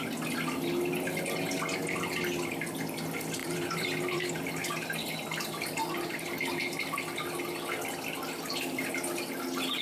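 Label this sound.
house sparrow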